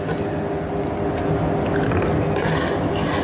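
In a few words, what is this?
cutlery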